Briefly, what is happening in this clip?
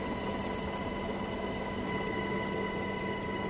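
Steady drone of a military helicopter in flight, heard from inside the cabin: rotor and engine noise with a steady high whine running through it.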